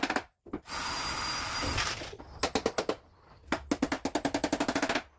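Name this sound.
scraping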